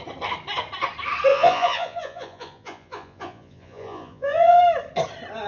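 Women laughing hard: breathy bursts of laughter, then a quick run of short laughing pulses, then one long high cry that rises and falls about three-quarters of the way through.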